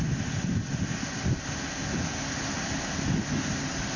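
Wind buffeting the microphone in irregular gusts, over a steady low rumble and hiss.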